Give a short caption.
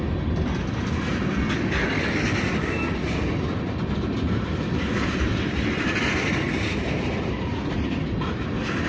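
Empty freight train of oil tank cars rolling past, its wheels clacking steadily over the rail joints.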